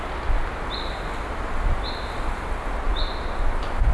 Hohenkammer, Munich 德國 - In the woods
In the woods